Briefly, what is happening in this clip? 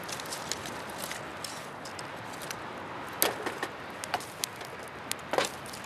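Wood fire in a fire pit crackling, with sharp irregular pops over a steady hiss.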